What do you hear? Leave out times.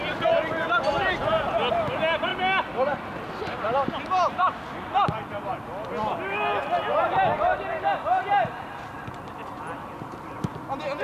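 Footballers' voices shouting and calling to each other across the pitch, many short calls overlapping.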